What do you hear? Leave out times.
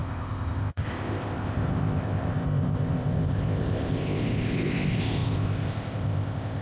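Road traffic: vehicles passing one after another.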